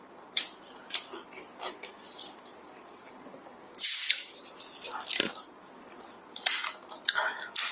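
Cap twisted off a plastic cola bottle, letting out a short loud hiss of escaping carbonation about four seconds in. Small sharp mouth clicks and smacks come before it, and sipping clicks as the bottle reaches the lips near the end.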